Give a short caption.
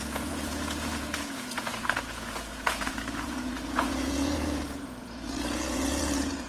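Caterpillar D6R XL bulldozer's diesel engine running under load.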